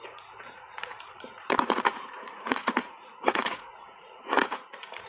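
Hard reshaped ice coated in matcha powder crunched and chewed between the teeth: a series of sharp, irregular crunches, roughly one a second.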